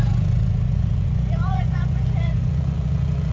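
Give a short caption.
Small passenger vehicle's engine running steadily as it drives along, heard from inside the cabin.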